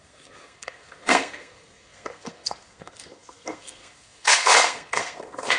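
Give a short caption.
Sharp metal clicks and knocks as the thermostat housing is worked loose and pulled off an engine block by hand.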